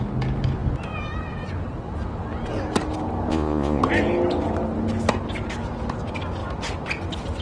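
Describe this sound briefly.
Tennis balls struck by racquets during a doubles point on a hard court.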